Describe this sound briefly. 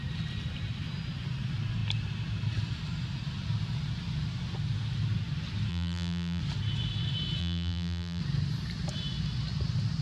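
A steady low rumble.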